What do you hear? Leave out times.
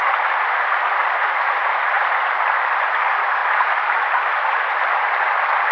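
Shallow rocky stream babbling over stones: a steady, even rush of water with no change in level.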